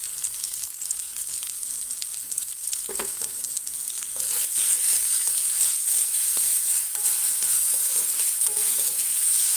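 Chopped tomatoes, green chillies and garlic sizzling in hot oil in a kadai while a spatula stirs and scrapes the pan. The sizzle grows louder about four seconds in.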